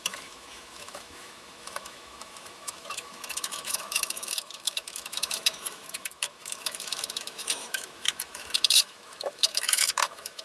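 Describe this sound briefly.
Small mounting screws being handled and fitted by hand inside the sheet-metal chassis of a Heathkit SB-200 amplifier: faint, irregular metallic clicks and taps with short scraping rustles.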